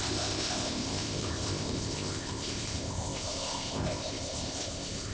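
Gas stove burner hissing steadily with a low hum under an aluminium pot of water and tteokbokki rice-cake dough, the water heating back up toward a boil.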